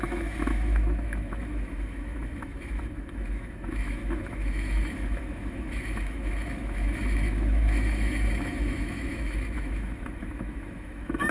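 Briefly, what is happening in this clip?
Airflow buffeting the microphone of a camera mounted on a hang glider in flight.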